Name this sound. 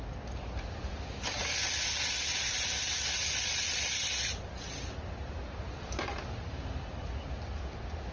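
spray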